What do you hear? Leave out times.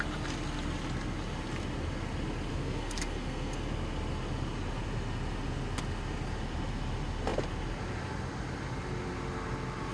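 Honda car engine idling steadily, heard from inside the cabin, running now that its blown 120-amp main battery fuse has been replaced. A few faint clicks sound over it.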